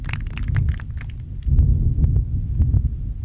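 Low, irregular rumbling thumps picked up by an outdoor microphone, with scattered sharp clicks, strongest at the start and again about one and a half seconds in.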